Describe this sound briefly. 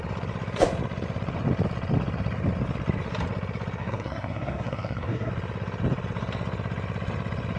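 Engine of a four-wheel reaper binder running steadily under load as it cuts standing wheat, with occasional short clicks and clatter from the machine.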